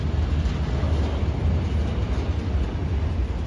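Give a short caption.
Autorack freight cars rolling past on the rails with a steady low rumble.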